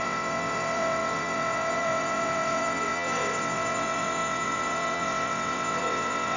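Induction melting furnace running under power: a steady electrical whine made of several fixed high tones over a constant hiss.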